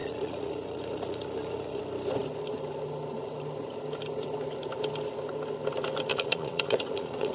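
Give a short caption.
A sailing yacht's small inboard diesel engine running while the boat manoeuvres out of a marina berth, its note changing in steps at a few points.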